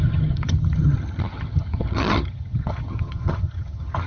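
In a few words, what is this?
footsteps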